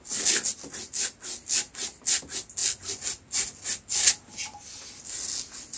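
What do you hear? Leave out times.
Small paint roller rolling paint onto a plywood cabinet, a hissing rub with each stroke.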